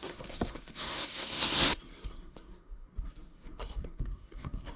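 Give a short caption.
Thin plastic bag crinkling and rustling loudly as potting soil is scooped out of it.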